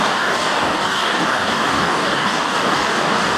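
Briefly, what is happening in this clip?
Shallow mountain stream running over rocks, a steady rush of water.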